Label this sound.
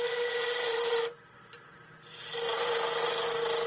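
wood lathe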